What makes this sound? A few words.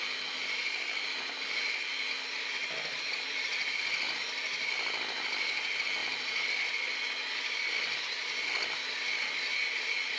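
hand mixer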